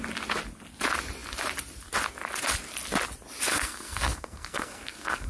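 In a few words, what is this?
footsteps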